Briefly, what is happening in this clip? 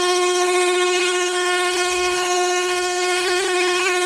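Table-mounted router with a roundover bit spinning up and running with a steady high whine while a wooden push stick's edges are routed by hand.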